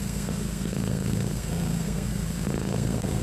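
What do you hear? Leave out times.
Domestic cat purring steadily while being stroked.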